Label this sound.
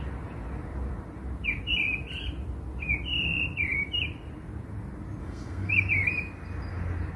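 bird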